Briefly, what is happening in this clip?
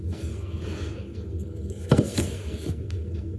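A 210 mm Japanese gyuto knife slicing a raw red potato on a wooden cutting board.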